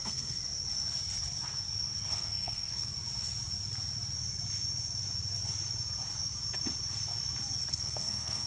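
Steady high-pitched insect drone, one unbroken tone, over a low rumble, with a few faint ticks and rustles.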